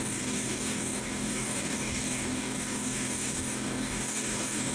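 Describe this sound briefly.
Compressed-air gravity-feed spray gun hissing steadily as it sprays paint, over a steady low mechanical hum.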